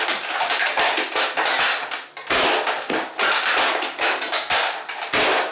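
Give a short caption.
Nerf Longshot CS-6 toy blaster being cocked and fired again and again.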